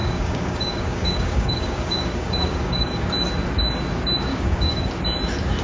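Low steady room noise, with faint short high-pitched ticks repeating about twice a second.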